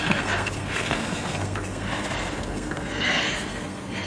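Slalom skis carving on packed snow: a scraping swish of the edges with each turn, coming about once a second.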